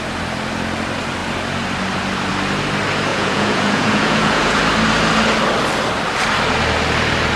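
Motor vehicle passing: a low engine hum under a broad rushing noise that swells to its loudest about five seconds in, then eases a little.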